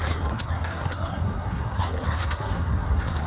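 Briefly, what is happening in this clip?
Wind rumbling steadily on a phone's microphone, with scattered small splashes and sharp ticks as a hooked rainbow trout thrashes at the lake's surface.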